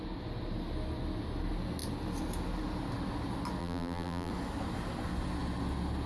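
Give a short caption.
Steady low background rumble.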